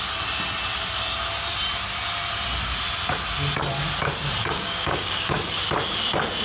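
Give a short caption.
Hammer striking a steel chisel into the face of a round wooden chopping board, carving the grinding grooves of a hand-made rice huller.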